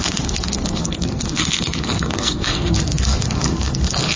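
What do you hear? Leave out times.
Plastic wrapper of a Snickers bar crinkling and tearing as it is handled and opened, with crunchy bites of the bar mixed in.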